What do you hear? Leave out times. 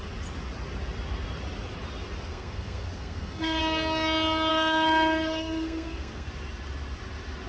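Horn of an approaching WAP-4 electric locomotive.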